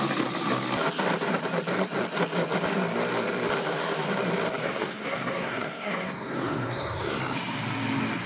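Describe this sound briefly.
A small wood lathe spinning while a hand chisel cuts into the turning wooden wheel, a dense, steady scraping cut.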